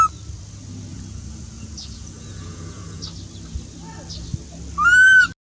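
A baby macaque giving two short, high coo calls, each rising then falling in pitch: one at the start and one about five seconds in. Faint bird chirps in between, and the sound cuts out briefly near the end.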